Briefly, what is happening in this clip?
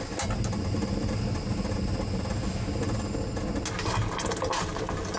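Cooking handling sounds: a metal spoon, steel bowl and stainless pot clinking and knocking now and then, as sauce is emptied from a pouch into the pot.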